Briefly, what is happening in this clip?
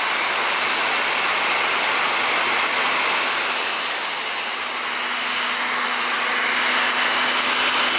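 A pair of 70 mm 12-blade electric ducted fans on a model airliner running steadily: a whooshing rush of air with a faint steady hum, swelling and easing slightly a few times.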